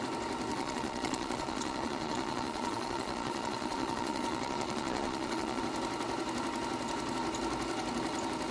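Electric household sewing machine, Japanese-made, running steadily at speed with rapid, even needle strokes as it sews an overlock stitch along a fabric edge. It starts up abruptly at the very beginning.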